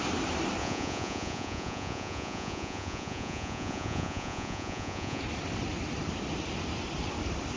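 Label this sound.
ocean waves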